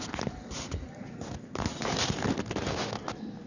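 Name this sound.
cat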